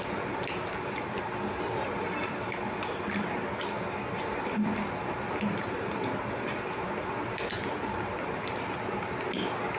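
Person chewing food with mouth closed: soft wet clicks and smacks over a steady background hiss, the loudest smack about four and a half seconds in and another near the end.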